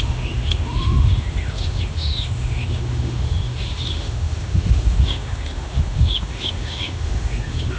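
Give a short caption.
Many short, high bird chirps and calls scattered throughout, over a low rumble of wind on the microphone.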